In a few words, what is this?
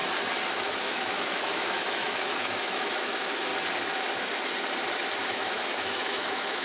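simmering curry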